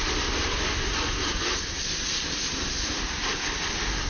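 Steady hiss of water from a garden hose nozzle spraying onto a car's wet side panels and the driveway, rinsing the car.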